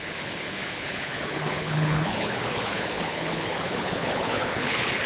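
Steady rushing noise of distant road traffic, fading in at the start, with a faint engine hum from a passing vehicle about two seconds in.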